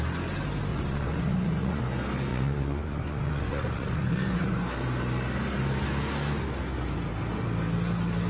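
Bus engine and road noise heard from inside the moving bus, a steady drone whose engine pitch shifts up and down. Near the end a voice calls out briefly.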